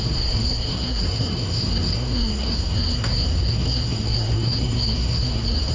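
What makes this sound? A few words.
cricket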